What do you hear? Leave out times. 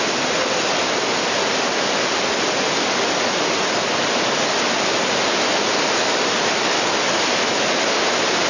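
Steady rushing of flowing river water, an even noise that does not change.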